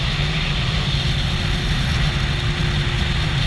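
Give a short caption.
Triumph Daytona 675's three-cylinder engine, fitted with an Arrow exhaust, running steadily at highway cruising speed, mixed with wind noise. The sound stays even throughout, with no shifts or revs.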